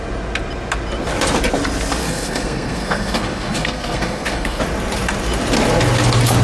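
Office photocopier working: scattered sharp clicks and mechanical clatter, with a louder steady low hum coming in about five and a half seconds in.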